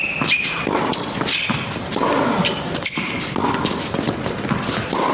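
Tennis rally: repeated sharp pops of rackets striking the ball and the ball bouncing on the court, with reverberation from a large indoor arena.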